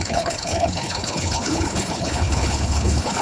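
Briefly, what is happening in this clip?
Tractor-driven wheat thresher running as wheat is fed in: a steady mechanical noise of engine and threshing drum.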